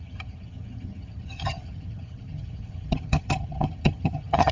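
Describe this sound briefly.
Knife blade cutting and tapping thin bamboo strips on a wooden chopping board.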